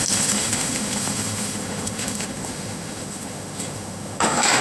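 Coconut milk being poured into a pot of frying curry prawns: the sizzling gets quieter as the liquid covers the food. A short, loud burst of noise follows near the end.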